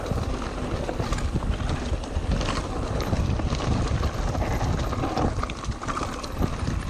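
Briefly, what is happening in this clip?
Mountain bike rolling fast down a loose, rocky dirt trail: tyres crunching over stones and the bike rattling and knocking over the bumps, with wind noise on the action-camera microphone.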